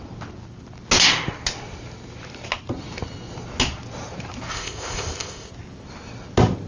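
A small flathead screwdriver prying at a black plastic refrigerator door hinge bearing pressed into a metal freezer door, working under its lip to crack the edge off. It makes a handful of sharp clicks and ticks. The loudest come about a second in and near the end.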